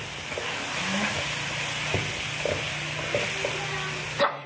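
Long beans and spice paste sizzling in a wok while a metal spatula stirs them, with small scraping taps of the spatula against the pan. The sizzle cuts off suddenly near the end.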